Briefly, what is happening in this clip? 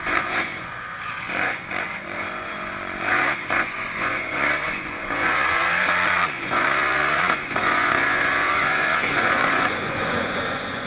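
Sport quad (ATV) engines revving and running on sand, loud and close as if from the rider's own machine, the pitch rising and falling again and again.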